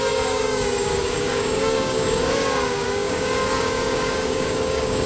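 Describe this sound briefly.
The four brushless motors and propellers of an Emax Nighthawk 250 racing quadcopter whine loudly, heard from its onboard camera.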